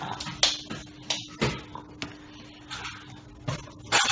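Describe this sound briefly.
Plastic fork clattering and scraping on a plastic plate.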